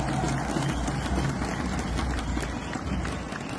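A large audience applauding in a big hall: many overlapping hand claps mixed with crowd noise.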